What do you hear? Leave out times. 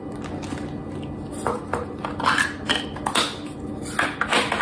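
Small plastic bags of diamond-painting drills crinkling and rustling as they are handled.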